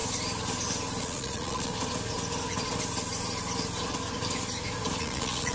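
Water jet from a pressure hose hissing against a rubber tractor tyre, over the steady hum of a running motor.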